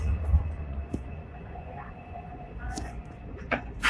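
Inside a stopped Hong Kong double-decker tram: a low steady rumble under scattered clicks and rustling as passengers with plastic bags file out past the fare reader. Near the end comes a loud, short rush of noise lasting about half a second.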